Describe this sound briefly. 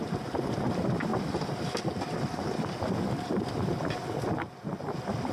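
Water lapping and slapping against the hull of a small drifting boat, with wind buffeting the microphone and frequent small knocks.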